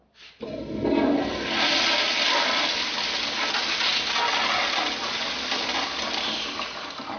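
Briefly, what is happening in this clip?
Vintage 1970s Kohler floor-mount toilet flushing. A couple of faint clicks.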